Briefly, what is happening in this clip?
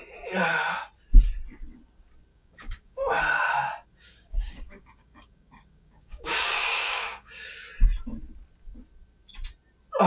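A man's heavy breathing under exertion while swinging a clubbell through alternating forward lunges.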